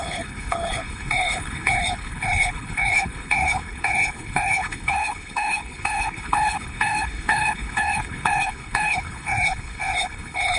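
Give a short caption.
Paragliding variometer giving its climb tone.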